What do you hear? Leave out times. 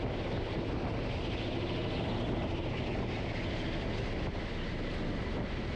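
Kamov Ka-32 helicopter's coaxial twin rotors and twin turbine engines running loud and steady as it hovers overhead carrying an underslung load on a long line, with a faint steady high whine above the rotor noise.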